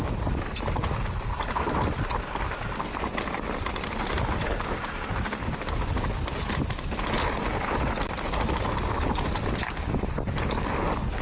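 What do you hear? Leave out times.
Wind buffeting the microphone of a camera riding on a Commencal Meta enduro mountain bike on a trail descent, with frequent short knocks and rattles from the bike over rough ground.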